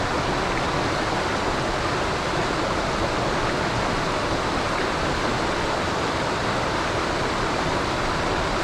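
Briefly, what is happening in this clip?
Stream water flowing over rocks: a steady, unbroken rush and babble of running water.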